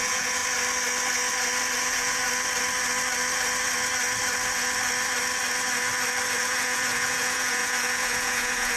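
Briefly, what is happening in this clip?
Small LEGO electric motor running steadily, driving the plastic gears and chain of a LEGO Technic lift: a constant motor whine with a fine, fast chatter of plastic gear teeth.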